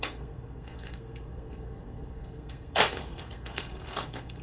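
Heat-sealed foil wrapper of a Panini basketball card pack being torn open by hand: faint crinkles, then a sharp crackling tear about three seconds in, followed by crinkling of the foil.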